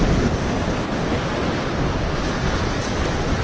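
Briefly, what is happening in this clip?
Whitewater rapids rushing loudly and steadily, with wind buffeting the microphone. The level jumps up and down abruptly a few times.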